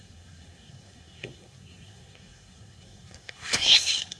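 Low steady hum of a bass boat's electric trolling motor holding position, with a sudden loud burst of noise lasting about half a second, starting about three and a half seconds in.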